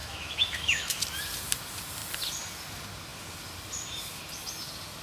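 Birds chirping a few short times, with quick falling and rising chirps, over a steady low rumble of outdoor background noise.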